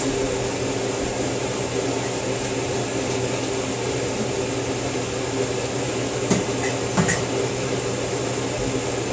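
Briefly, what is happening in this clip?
Steady hum of a running kitchen appliance fan, even throughout.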